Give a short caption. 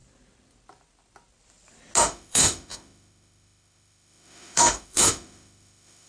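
Hammer striking a punch on a steel rear sight.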